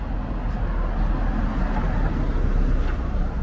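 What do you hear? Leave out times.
A road vehicle passes by.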